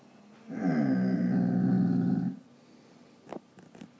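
A basset hound gives one low, drawn-out howl lasting about two seconds, its pitch dipping at the start and then held steady. This is the howl of a dog missing its owner who has gone out. Two faint clicks follow near the end.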